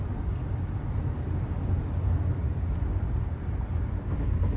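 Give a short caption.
Steady road and engine rumble of a car driving on a freeway, heard from inside the car.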